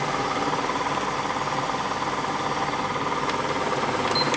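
Mistral portable air conditioner running with a steady mechanical hum. Near the end a button on its control panel is pressed, giving a click and a short high beep.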